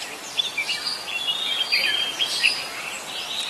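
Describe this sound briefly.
Red-whiskered bulbuls calling and singing in short, bright, repeated phrases. It is the territorial duel singing of a caged decoy bulbul and a wild bulbul drawn to the trap.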